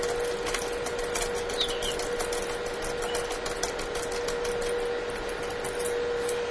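Small screws being turned into a hard-drive enclosure's cover with a hand screwdriver: faint irregular clicks and scrapes over a steady hum.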